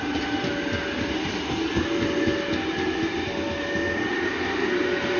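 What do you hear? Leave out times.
KRL Commuterline electric train pulling out of the platform, its motors whining up in pitch as it gathers speed.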